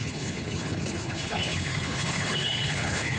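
A motor vehicle's engine running steadily, with scattered voices of people talking from about one and a half seconds in and a brief high double beep near the end.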